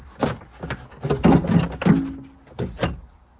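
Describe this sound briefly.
Hard plastic cargo-area trim panel of a Dodge Journey being handled and fitted into place: scattered knocks and thunks.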